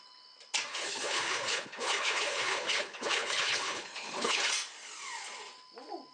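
A 4.3L Vortec V6 cranks on its starter from about half a second in, sputtering and puffing back for about four seconds, then winds down. Puffing back is usually a sign that the ignition timing of the freshly installed distributor needs to be advanced slightly.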